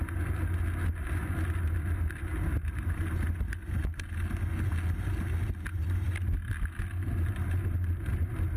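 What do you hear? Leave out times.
Steady, loud low rumble of wind buffeting and road vibration picked up by a GoPro Hero 2 mounted on the seat post of a moving bicycle.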